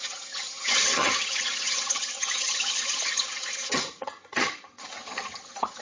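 Kitchen tap running into a pot of rice for rinsing, the water noise growing louder about half a second in and stopping around three and a half seconds in, followed by a couple of short splashes or knocks and a brief squeak near the end.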